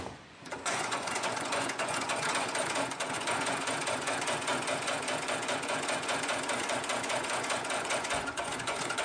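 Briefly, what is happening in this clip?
Hightex 733 extra-heavy-duty single-needle sewing machine with a long oscillating shuttle, stitching through several layers of thick polyester sling webbing. A few separate knocks as it starts.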